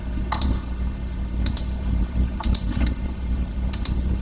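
Computer mouse clicks: four quick pairs of clicks spaced about a second apart, then one more single click, over a steady low hum.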